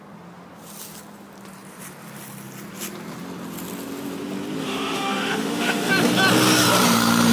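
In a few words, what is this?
buggy engine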